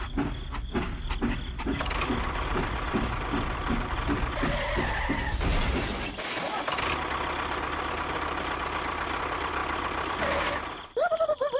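A battery toy train and a mini tractor running. A regular clatter of about five beats a second for the first two seconds gives way to a steady motor rumble with hiss, and high rising chirps start near the end.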